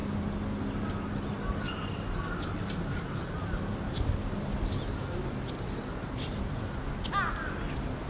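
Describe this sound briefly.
Crows cawing now and then over quiet open-air ambience, with a low steady hum underneath.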